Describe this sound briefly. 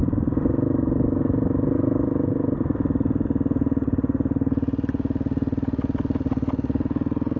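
SWM RS500R enduro motorcycle's single-cylinder four-stroke engine running continuously under a riding load, its note rising and falling as the throttle is worked.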